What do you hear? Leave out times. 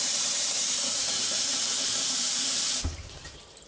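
Kitchen tap running hard into a stainless-steel pot, a tone in the water noise rising as the pot fills.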